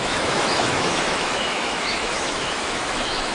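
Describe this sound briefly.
Surf hissing and swelling as waves wash in.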